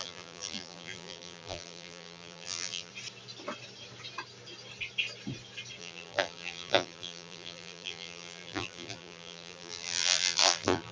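Scattered knocks, clicks and rustles of groceries being handled and put away in a kitchen, over a steady low hum; a longer, louder rustle with several knocks comes about nine and a half seconds in.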